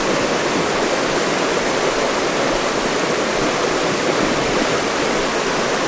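Small mountain river running steadily, a constant even rushing of water.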